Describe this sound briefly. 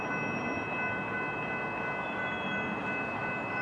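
Diesel locomotives of a loaded coal train approaching at low speed.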